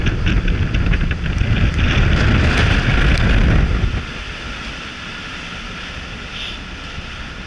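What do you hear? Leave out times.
Wind buffeting the microphone over water rushing past the hulls of a Nautitech Open 40 catamaran sailing at about 14 knots in heavy wind. The wind noise is loud and gusty.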